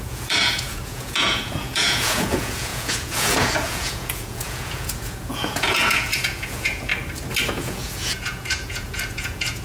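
Ratcheting wrench clicking on the lower bolt of a serpentine belt tensioner as the bolt is loosened, with scattered sharp metallic clicks and clanks of the tool on the bracket. Near the end comes a run of quick, even ratchet ticks.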